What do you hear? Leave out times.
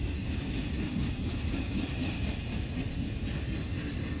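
Intermodal freight train of flatcars carrying truck trailers and containers rolling steadily past: a continuous rumble of wheels on rail.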